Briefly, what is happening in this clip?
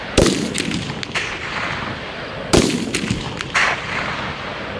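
Rifle shots fired singly at irregular intervals, two dozen or so, each sharp crack trailing off in an echo.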